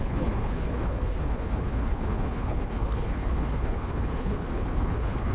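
Steady low rumble of city traffic, with a faint high insect buzz that swells briefly about halfway through.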